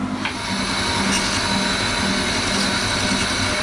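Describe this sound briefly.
Old surface grinder running with a steady hum, its wheel freshly balanced and dressed to a fine finish.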